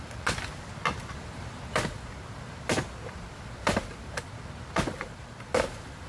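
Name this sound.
wood chopping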